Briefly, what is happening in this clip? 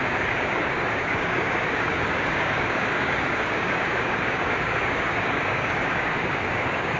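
Waterfall and rocky stream rushing steadily.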